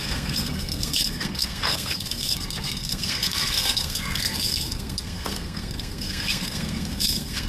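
Dry sandy cement lumps crushed by hand in a steel pot, with grit pouring through the fingers onto the pile: a continuous gritty crumbling with many small crackles.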